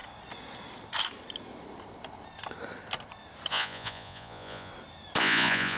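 A single shot from a Remington 870 12-gauge pump shotgun about five seconds in, with a long fading echo after it. Before it there are a few faint, short clicks.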